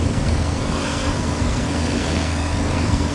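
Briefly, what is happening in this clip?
Pressure washer running, its jet of water blasting a fibreglass boat deck.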